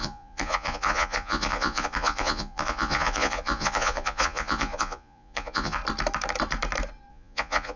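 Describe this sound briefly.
Zenith Data Systems Z-150 XT keyboard with Alps key switches being typed on quickly.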